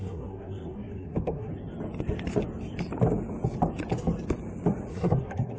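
Crows tapping on a skylight and roof, heard from the room below as a run of irregular, muffled knocks.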